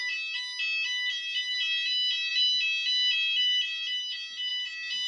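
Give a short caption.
Hairdryer blowing steadily with a thin whine, heating a fire alarm heat detector.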